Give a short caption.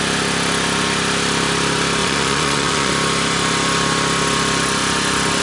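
Small single-cylinder OHV engine fitted with a Thunderstorm Generator unit, running steadily at an even speed.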